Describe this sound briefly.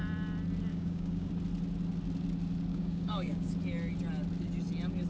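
Steady low drone of a Jeep's engine and tyres at highway speed on a wet road, heard from inside the cabin, with voices talking over it at times.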